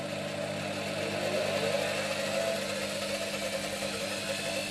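Record Power DML250 wood lathe running empty, belt-driven by a retrofitted washing-machine motor through a speed controller. Its whine climbs in pitch over the first couple of seconds as the speed is turned up toward maximum, then holds steady.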